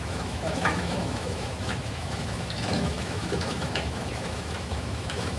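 Light rain falling on a wet patio and yard after a heavy downpour: a steady hiss with scattered drips and taps.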